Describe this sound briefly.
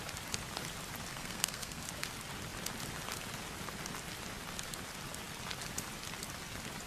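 Steady rain mixed with a crackling fireplace, with scattered sharp pops and ticks.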